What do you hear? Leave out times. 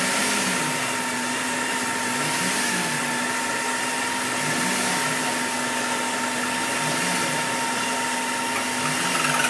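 Multi-Chef food processor running at speed 4, whipping three eggs.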